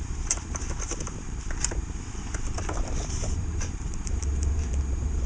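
Budgerigars making soft scattered clicks and ticks, several in quick succession around the middle, over a faint low rumble.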